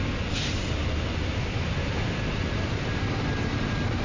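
Low, steady rumble of truck and car engines, with a short hiss about half a second in.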